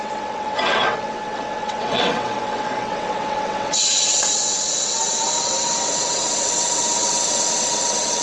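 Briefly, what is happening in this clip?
TIG welding arc tacking steel sprockets: a steady whine with a high hiss that drops out and returns, shifting in pitch a few times. A few sharp clicks come in between.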